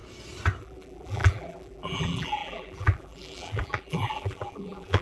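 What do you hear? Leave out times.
Scattered sharp clicks and knocks of kitchen utensils and bowls being handled at uneven intervals, with faint voices in the background.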